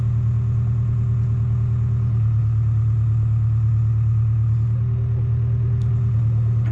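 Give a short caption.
An engine running steadily at a constant speed, a low even drone.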